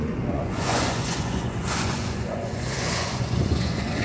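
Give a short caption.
Strong wind buffeting the microphone while choppy river water splashes against the side of a boat, over a steady low rumble.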